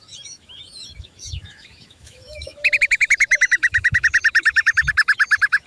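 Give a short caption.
Common babblers at the nest chirping: a steady stream of short, high chirps.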